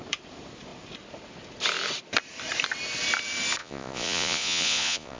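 Plastic screw cover strip being pried and peeled off a storm door's aluminum hinge rail: scattered clicks and scraping, a sharp snap in the middle, and a longer scraping hiss near the end.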